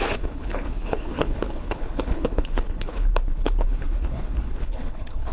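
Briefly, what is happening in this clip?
Close-miked eating sounds from a soft, creamy ice cream dessert.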